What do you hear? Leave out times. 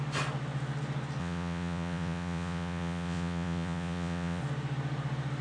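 Wood lathe's motor and belt drive running with a steady low hum, with a few light clicks as hands work at the step pulleys.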